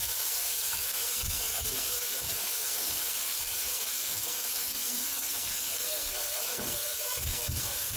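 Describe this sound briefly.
Marinated chicken pieces sizzling on a hot ridged electric grill pan as they are laid down one by one with tongs: a steady hiss with scattered soft knocks of the tongs and meat against the pan.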